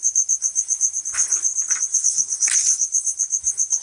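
Steady, high-pitched pulsing chirp of an insect, about nine pulses a second, behind a pause in speech. A single sharp click a little before three seconds in.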